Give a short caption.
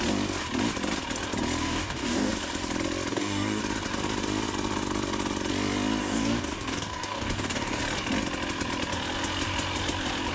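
Enduro dirt bike engine running at low speed.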